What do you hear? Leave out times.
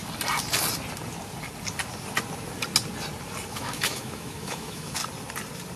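Close-miked chewing and crunching as crisp lettuce leaves wrapped around cooked food are bitten and eaten, with wet mouth sounds.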